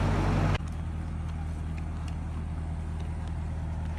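Caterpillar excavator's diesel engine running at a steady idle. About a second in it drops abruptly to a quieter, duller sound, as if heard from farther off.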